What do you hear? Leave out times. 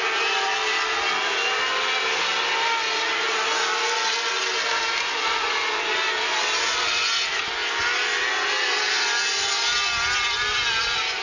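A field of 600cc micro sprint cars racing, their motorcycle engines held at high revs. Several engines blend into a steady high-pitched whine whose pitch wavers up and down as the cars circle the track.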